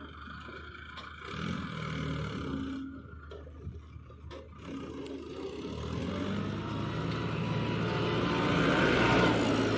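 Mahindra Arjun Ultra-1 605 DI tractor's diesel engine running as the tractor drives past close by, growing louder to a peak about nine and a half seconds in, then fading.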